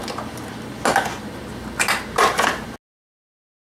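Sharp clicks and taps of hard plastic gear being handled, several of them, some in quick pairs, then the sound cuts off abruptly to dead silence a little over two and a half seconds in.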